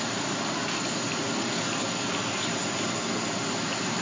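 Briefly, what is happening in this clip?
Tap water running steadily from a hose onto a raw fish fillet and a plastic cutting board as the fillet is rinsed by hand.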